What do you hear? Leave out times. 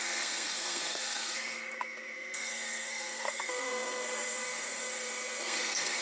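Tineco S3 wet/dry floor washer running its self-cleaning cycle in its dock: the motor runs steadily with a whine.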